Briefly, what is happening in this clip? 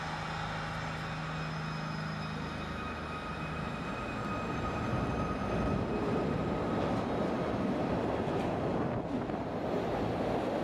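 A Kawasaki B-IV electric subway train on the Broad Street Subway running through an underground station.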